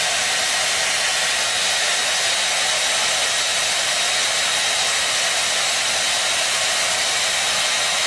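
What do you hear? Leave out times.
Handheld hair dryer running steadily: a constant rushing blow with a faint high whine.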